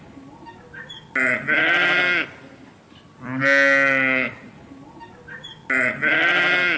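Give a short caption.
Sheep bleating.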